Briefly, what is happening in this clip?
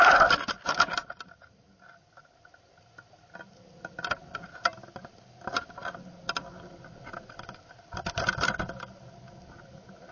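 Muffled underwater sound from an action camera's waterproof housing hanging on a fishing line: a faint steady hum with scattered scrapes and knocks.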